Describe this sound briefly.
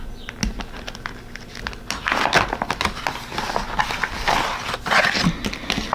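Plastic pocket crinkling and paper cards and sticker sheets rustling as they are handled and pulled out by hand, with scattered sharp clicks and taps.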